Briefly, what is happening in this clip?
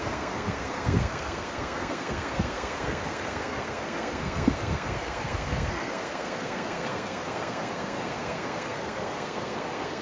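Fast river water rushing over rocks, a steady rush.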